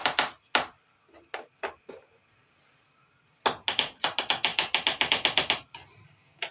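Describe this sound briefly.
Small plastic miniature toy kitchen pieces tapped rapidly against a tabletop: three runs of quick sharp taps.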